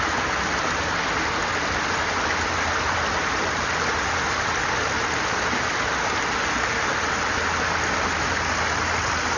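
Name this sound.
waterfall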